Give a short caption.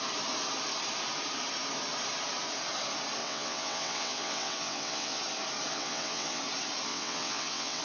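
Airbus A350-900's Rolls-Royce Trent XWB turbofan engines running at taxi power: a loud, steady jet whine of several held tones over a broad hiss.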